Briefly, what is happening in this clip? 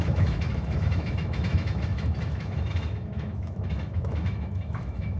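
City bus in motion, heard from inside: a steady low rumble of engine and road.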